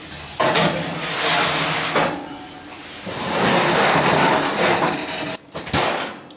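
Oven door opened with a sharp clunk, a metal baking pan scraping and rattling on the oven rack as it goes in, and the door shut with a knock about five and a half seconds in.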